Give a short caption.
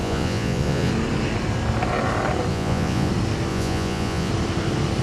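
Foam generator running steadily while fresh water is flushed through its wand to rinse out the foaming solution, a low even hum.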